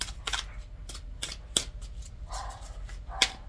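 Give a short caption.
A deck of tarot cards being shuffled by hand.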